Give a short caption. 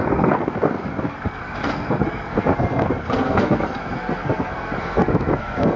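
The Cub Cadet 8354 tractor's Daedong three-cylinder diesel engine running, with wind buffeting the microphone in irregular gusts.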